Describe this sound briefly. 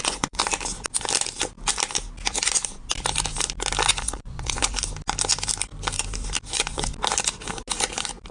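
Small clear plastic zip-lock bags crinkling and rustling under the fingers, with sticker labels being peeled off and pressed onto them. The crinkling is dense and runs with only brief pauses.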